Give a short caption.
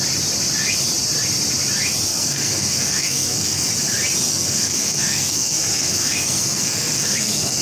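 Steady high-pitched insect drone.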